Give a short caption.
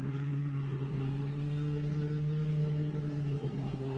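Ski-Doo snowmobile's two-stroke engine running through an aftermarket race can exhaust as the sled is ridden.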